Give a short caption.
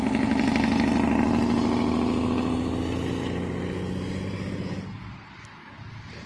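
Highway traffic passing close by.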